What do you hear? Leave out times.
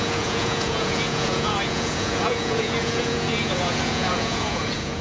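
Heavy diesel machinery at a crane site, the mobile crane and trucks, running steadily, with voices faint in the background.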